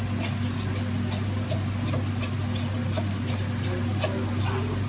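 Screwdriver turning a small screw into the printer's sheet-metal frame, with light, evenly spaced clicks about three a second over a steady low hum.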